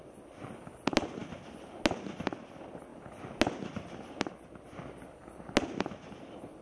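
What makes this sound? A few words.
fireworks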